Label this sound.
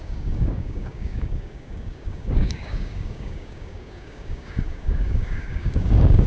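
wind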